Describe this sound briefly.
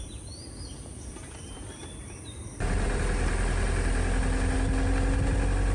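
Night-time outdoor ambience: insects chirping in a fast, even rhythm over a low steady rumble, with a few soft chirps.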